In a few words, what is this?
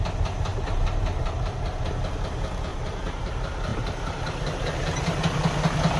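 diesel engine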